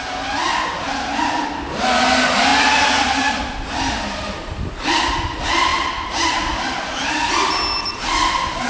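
The motors and propellers of a 5-inch FPV quadcopter (ImpulseRC Apex with T-Motor F40 motors) whining in flight, the pitch rising and falling in quick surges as the throttle is punched and eased.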